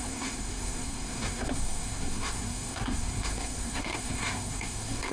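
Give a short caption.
Slow, halting hunt-and-peck typing on a SafeType vertical ergonomic keyboard.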